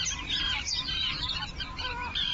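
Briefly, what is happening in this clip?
Birds calling.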